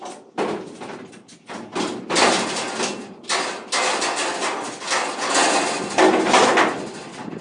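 Tall aluminium extension ladder rattling, clanking and scraping as it is moved upright across the floor, in a run of irregular knocks and scrapes; the loudest clanks come about six seconds in.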